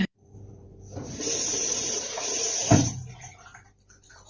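A bathroom tap runs water into the sink for about two seconds, then is turned off with a click.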